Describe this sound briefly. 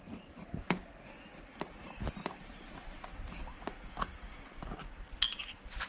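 Scattered small clicks and taps of a screwdriver and long-nose pliers being handled and worked in a motorcycle's battery compartment under the seat.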